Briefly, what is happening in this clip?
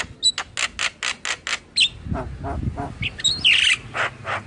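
Javan myna singing.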